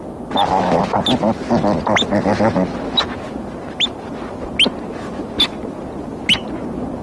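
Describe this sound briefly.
River otter pups squeaking and chirping in the den.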